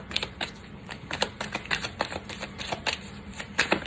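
A deck of tarot cards being shuffled by hand: a quick, uneven run of short card snaps and flicks, about four or five a second.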